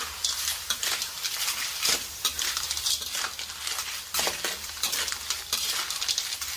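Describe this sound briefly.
Sauce sizzling and bubbling in a metal wok while a metal spatula scrapes and stirs.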